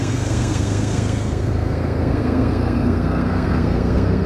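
Off-road vehicle's engine running steadily under way, a low drone whose note shifts about halfway through. A hiss of water and tyres in the first second and a half as it drives through a muddy puddle.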